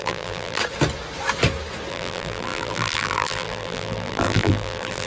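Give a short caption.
Small plastic bar clamps being worked free of their backing card by gloved hands.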